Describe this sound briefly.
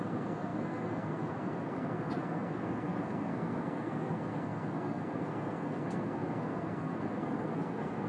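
Steady jet airliner cabin noise heard from a window seat beside the wing: the turbofan engines running and air rushing past the fuselage, with faint steady whines over the even rush.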